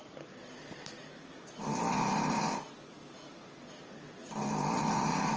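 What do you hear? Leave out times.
Boston Terrier snoring.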